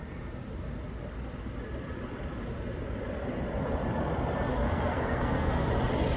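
AirAsia twin-engine jet airliner on final approach with gear down, its engine rumble growing steadily louder as it comes closer. A faint high whine joins in about one and a half seconds in.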